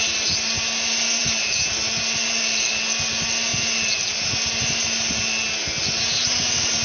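Handheld rotary tool with a bullet-nose diamond bit running at a steady whine while grinding into wet stone, with irregular scratchy grating as the bit is worked in small circles, close to breaking through.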